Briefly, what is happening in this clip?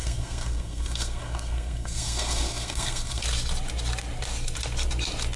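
Paper banknotes and a clear plastic binder pocket rustling and crinkling as cash is slid into the pocket, with scattered small clicks, over a steady low hum.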